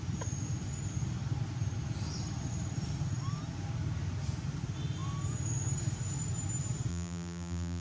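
Steady low outdoor background rumble, with a couple of faint short chirps about three and four and a half seconds in.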